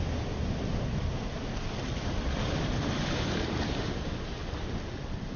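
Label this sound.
ocean surf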